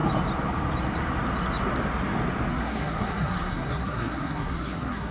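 A steady low rumble, with faint bird chirps scattered through it.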